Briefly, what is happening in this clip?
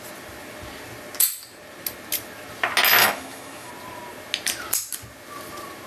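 A cruciform-key padlock being handled in the hands: a string of sharp metallic clicks.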